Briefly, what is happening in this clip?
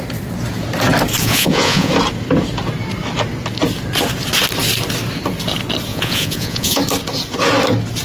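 Pencil scraping and rubbing on the side of an empty plastic water-dispenser bottle as a cutting line is marked on it, with scattered sharp knocks and taps from the hollow bottle being handled.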